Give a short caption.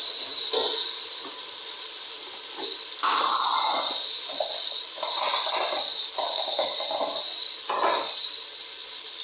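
Chopped tomatoes frying in oil in an aluminium pot, giving a steady sizzle.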